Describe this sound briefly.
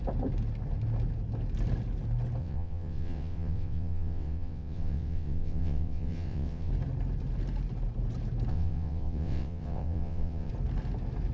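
Vehicle driving along a rough gravel dirt track, heard from inside the cab.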